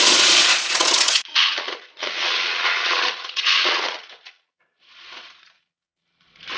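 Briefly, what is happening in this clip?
Dry elbow macaroni and dried beans rattling as a metal spoon scoops and pours them into a plastic toy dump truck's bed.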